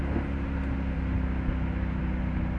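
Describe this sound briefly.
Ford Mustang GT's V8 engine and exhaust pulling hard through the gears in several bursts.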